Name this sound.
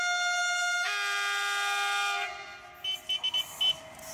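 freight train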